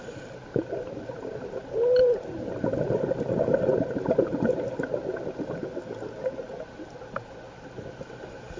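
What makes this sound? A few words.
scuba bubbles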